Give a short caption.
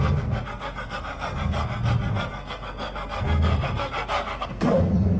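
Fast, rhythmic dog-style panting done by a person as a beatbox imitation.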